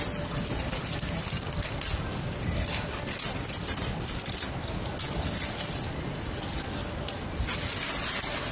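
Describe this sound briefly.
Clear plastic wrap crinkling and tearing as it is pulled off a rubber football.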